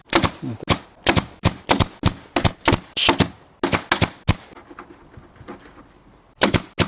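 Upholstery staple gun firing staples through vinyl into the console's wooden frame. A quick run of sharp shots comes about three or four a second, then a pause of about two seconds, then another quick run of shots near the end.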